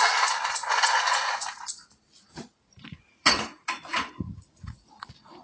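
Roasted peanuts poured from a pan onto a steel plate: a dense rattling patter for about two seconds, then a few scattered clinks and knocks.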